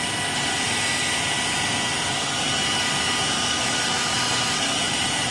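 Handheld hair dryer running steadily: an even rush of blown air with a faint steady whine from its motor.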